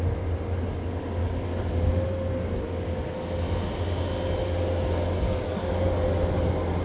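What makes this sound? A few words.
skid steer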